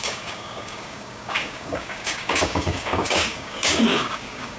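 A Scottish terrier puppy nosing and pushing a hard rubber chew toy across a wooden floor: a run of irregular knocks and scrapes as the toy bumps and slides.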